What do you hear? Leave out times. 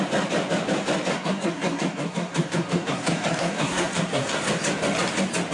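Steam locomotive, a Prussian P8, passing close by with a train of vintage coaches.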